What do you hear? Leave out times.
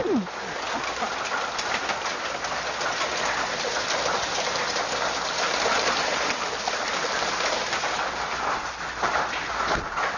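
Hail and heavy rain pelting down in a steady, dense roar of countless small impacts, from a storm dropping hailstones up to ping-pong-ball size.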